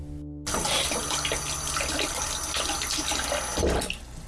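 Kitchen tap running into a sink, with scattered clinks and knocks. It starts suddenly about half a second in and falls away shortly before the end.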